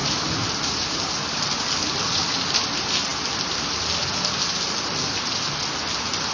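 Heavy rain pouring onto a waterlogged paved yard: a steady hiss of drops splashing into standing water.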